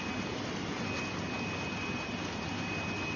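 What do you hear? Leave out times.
Vegetable processing machinery running steadily: a continuous mechanical din with a thin, steady high-pitched tone over it.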